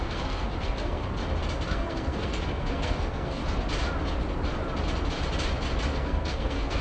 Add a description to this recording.
hum of the fan + rattle of air-conditioning grating covering the machine. dominating the atmosphere of this peaceful garden